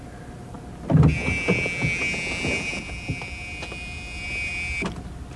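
A car door opens with a thump and the car's warning buzzer sounds, a steady high buzz lasting about four seconds, then cuts off suddenly with a click as the door shuts.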